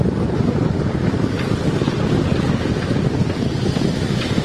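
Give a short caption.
Strong wind buffeting the microphone: a steady, gusting rumble with no clear tone.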